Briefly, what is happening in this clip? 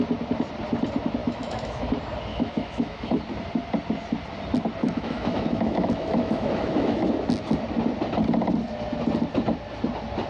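Kintetsu electric commuter train heard from inside the carriage, running at speed: wheels clattering over rail joints and points over a steady running rumble.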